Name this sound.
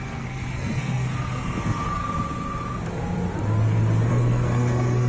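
electric outboard motor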